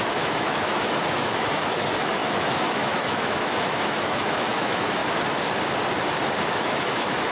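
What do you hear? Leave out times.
Heavy rain pouring down in a steady, dense hiss.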